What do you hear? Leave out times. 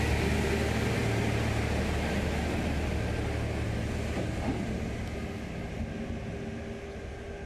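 MRT300-series diesel railcar departing.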